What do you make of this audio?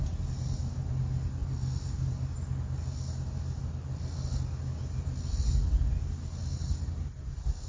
Soundscapes > Nature
Ambience at a hot summer day, wind, crickets and birds.